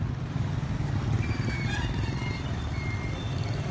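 Steady low rumble of a motor vehicle running, with a few faint, short high tones over it about halfway through.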